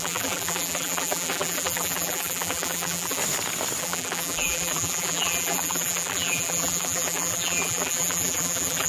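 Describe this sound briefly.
Rain pattering on wet swamp foliage under a steady, high-pitched insect trill.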